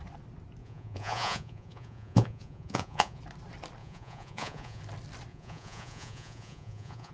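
Cardboard trading-card boxes handled and slid on a table mat. There is a short scraping rub about one and a half seconds in, then a sharp knock a second later and two lighter clicks, followed by softer rubbing.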